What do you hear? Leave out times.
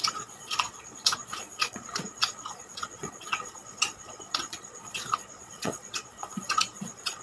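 Soft, irregular clicks and smacks of people eating by hand: chewing and lip smacks, with fingers mixing rice on plates.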